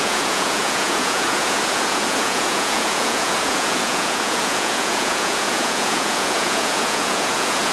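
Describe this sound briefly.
Waterfall cascading over rocks: a steady, unbroken rush of falling water.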